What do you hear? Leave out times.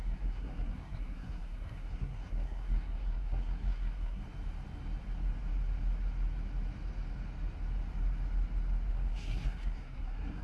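Steady low rumble of boat engines on the water, heavily mixed with wind buffeting the microphone, its loudness rising and falling.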